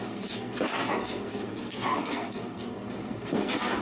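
A pit bull's paws and claws scuffing and thumping on carpet in four or five short bursts as she pounces at a laser dot.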